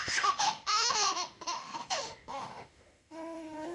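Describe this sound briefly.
A baby laughing hard in quick runs of high-pitched bursts, with brief pauses between fits.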